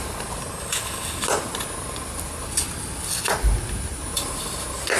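A paper-piercing tool punching holes through cardstock: about five sharp little clicks at irregular intervals as the point pops through the paper.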